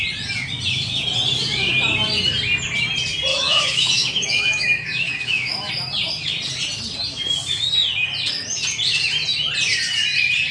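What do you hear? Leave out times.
Many caged songbirds singing at once in a bird-singing contest, a dense, continuous tangle of overlapping high chirps, whistles and trills.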